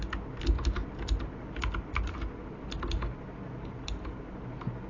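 Computer keyboard typing: irregular keystrokes in short runs with brief pauses between.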